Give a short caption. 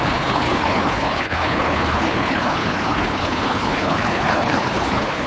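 Road traffic from a city street: a steady noise of passing cars.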